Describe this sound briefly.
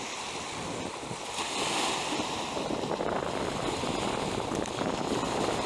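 Small wind-driven waves washing and breaking on the sandy shore of Lake Llanquihue.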